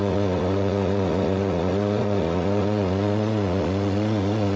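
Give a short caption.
A CFM Shadow microlight's two-stroke engine running at a steady pitch.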